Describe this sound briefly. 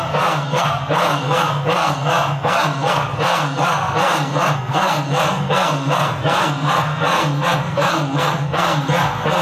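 A large group of men chanting dhikr in unison, repeating "Allah" over and over in a fast, steady rhythm that does not break.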